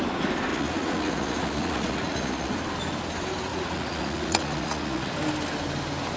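London Underground D Stock electric train running slowly into the platform, a steady rumble of wheels on the rails with faint low tones under it and one sharp click about four and a half seconds in.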